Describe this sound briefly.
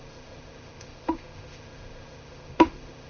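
Small plastic clicks and taps from an SD card being pushed into the slot behind the back door of a Nook Color e-reader.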